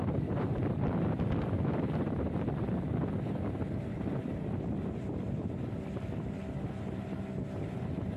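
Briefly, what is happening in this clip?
The motor of a chaldonka, a long wooden river boat, running steadily under way, with wind noise on the microphone.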